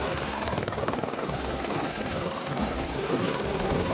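A light helicopter in flight, its rotor making a fast, steady blade chop over the engine noise.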